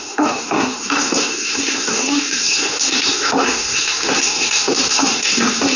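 Mustard seeds and urad dal frying in hot oil in a nonstick kadai as a wooden spatula stirs them: a steady sizzle broken by irregular sharp pops and crackles of the seeds spluttering.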